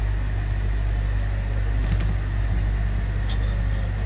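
A steady low hum at an even level, with a few faint clicks about two and three and a half seconds in.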